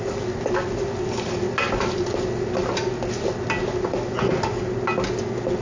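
A spoon stirring chicken pieces in a metal pot, knocking and scraping against the pot at irregular moments, over the steady sizzle of the chicken cooking in melting vanilla ice cream. A steady low hum runs underneath.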